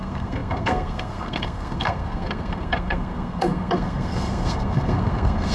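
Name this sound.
knocks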